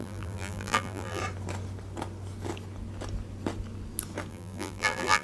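Close-miked eating of Danissimo yogurt mixed with its little crunchy balls: wet chewing with a string of short crunchy clicks and crackles.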